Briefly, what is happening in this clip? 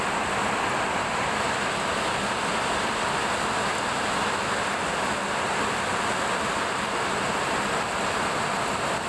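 Heavy rain and hail falling steadily in a hailstorm downpour, a dense unbroken hiss.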